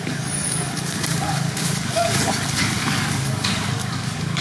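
Outdoor ambience: scattered faint rustles and clicks over a steady low hum, with one sharp click about a second in.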